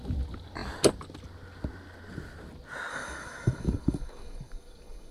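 Close handling noises as a hooked white bass is swung in on the line and gripped by hand: a few sharp knocks and a rustle, then a cluster of low thumps, over a low steady rumble.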